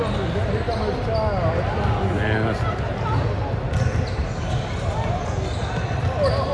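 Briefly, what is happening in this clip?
Busy indoor basketball gym: a steady din of many voices echoing in a large hall, with basketballs bouncing and short high sneaker squeaks.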